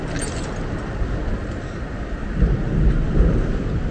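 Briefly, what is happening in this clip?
Street traffic and road noise heard from a moving electric bike, with a steady low rumble.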